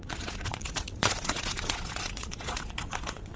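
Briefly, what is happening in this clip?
Thin clear plastic bag crinkling and crackling in irregular bursts as it is handled and opened to free a small PVC figure, with a few sharp clicks among the rustling.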